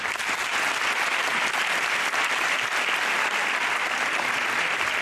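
An audience applauding, breaking out at once and holding steady.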